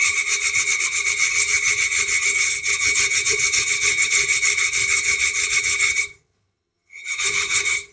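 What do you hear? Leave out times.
Steel-wool scouring pad scrubbing rapidly back and forth over the burnt, ridged underside of a frying pan, loosening burnt-on residue with shavings of bar soap.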